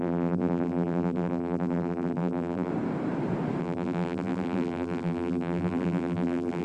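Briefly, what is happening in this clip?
Ocean surf breaking and washing up the beach as a steady rush, mixed with wind blowing across the microphone.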